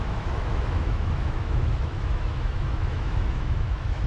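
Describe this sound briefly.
Wind buffeting a GoPro action camera's microphone on a moving bicycle: a steady low rumble with an even rushing hiss over it.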